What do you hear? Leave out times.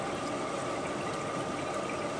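Large lathe trepanning a deep bore through a steel shaft: a steady cutting noise with a constant whine over it, unchanging in rhythm.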